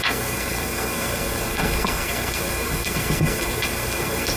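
Scattered light clicks and taps of small parts and tools being handled on a workbench, with a sharp double click just after the start and a soft knock a little past the middle, over a faint steady hum.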